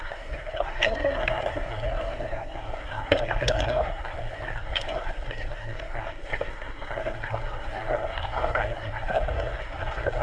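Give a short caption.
Muffled, continuous churning and bubbling of water from a swimmer's freestyle strokes, heard through a camera held underwater in a pool, with occasional small clicks.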